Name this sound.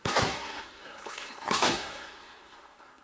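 shotgun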